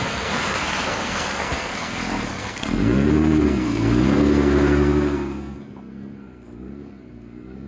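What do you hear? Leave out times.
Jeep Gladiator's engine revving in repeated rising and falling swells as it crawls over a rutted dirt trail.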